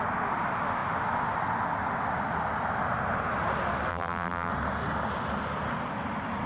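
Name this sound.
jet airliner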